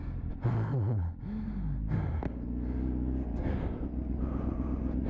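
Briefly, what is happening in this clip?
Honda Fireblade's inline-four engine revved in short blips.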